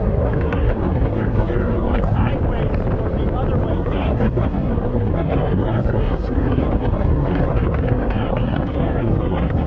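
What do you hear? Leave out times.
Outboard motor running steadily at cruising speed on a moving fishing boat, with a steady engine whine and heavy wind rush buffeting the microphone.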